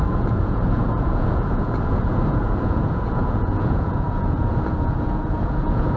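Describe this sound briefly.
Road and tyre noise with engine hum heard from inside a car's cabin at motorway speed.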